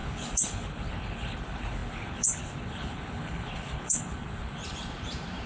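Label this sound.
bird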